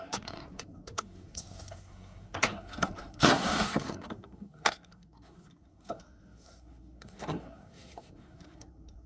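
Hand tools and metal parts being handled: scattered sharp metallic clicks and clanks, with one louder, longer scraping rattle a little past halfway.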